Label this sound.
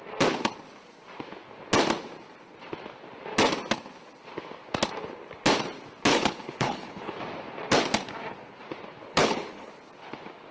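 fireworks cake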